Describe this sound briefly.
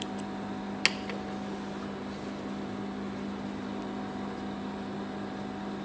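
Gemsy industrial sewing machine's motor humming steadily while switched on.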